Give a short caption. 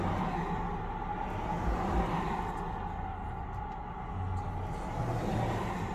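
Road traffic on a highway heard through a vehicle's windshield: cars passing one after another, each swelling and fading, over a steady low rumble.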